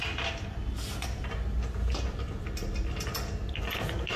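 Light clicks and ticks of a small rubber wheel and its nut being worked onto an axle bolt by hand at the base of an air compressor tank, with a quicker run of clicks near the end as the nut is turned.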